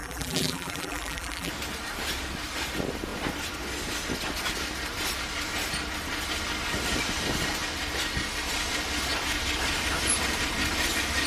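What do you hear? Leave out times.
Loaded iron-ore gondola wagons rolling slowly past with a steady low rumble, their steel wheels knocking over rail joints now and then, with faint wheel squeal.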